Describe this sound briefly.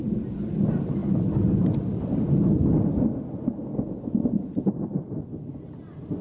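Rolling thunder: a long low rumble that swells and eases several times without stopping.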